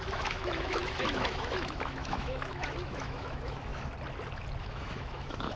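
Water splashing and lapping close around a camera mounted on a swimming golden retriever puppy as it paddles, with a steady low rumble of water against the housing.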